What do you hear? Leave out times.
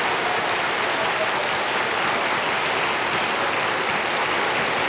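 Studio audience applauding.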